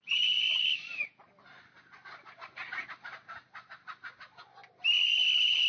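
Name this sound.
whistle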